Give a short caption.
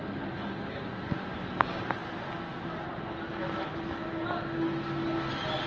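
Double-deck electric suburban train pulling out of the station with a steady hum from its electric motors. Faint voices can be heard in the background.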